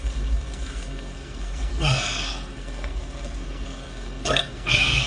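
Gulping from a large plastic drink bottle, then three short, sharp gasping breaths out after drinking, about two seconds in and twice near the end: relief from a mouth burning with ghost-pepper heat.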